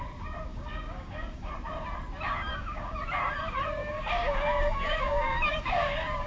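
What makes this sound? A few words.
beagles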